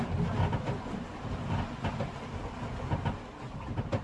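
Boat under way: a steady low rumble with irregular knocking and clattering.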